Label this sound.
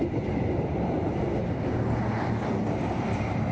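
train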